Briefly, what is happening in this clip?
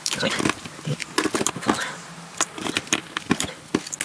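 Light, irregular clicks and taps of a wire switch puller gripping and pulling Kailh low-profile Choc key switches out of the Dirtywave M8's hot-swap sockets, with switches knocking against the case.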